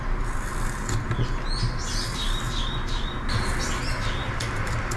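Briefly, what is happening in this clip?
Hand carving knife whittling a basswood block: irregular scraping, slicing cuts with small clicks and ticks as wood chips come away.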